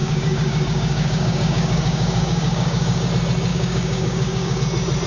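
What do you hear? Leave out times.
Twin-turbocharged LS V8 engine idling steadily, with a rapid, even pulsing rumble.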